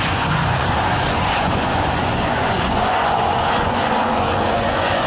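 Hobby stock race cars running laps on an oval track: a loud, steady drone of several engines at speed.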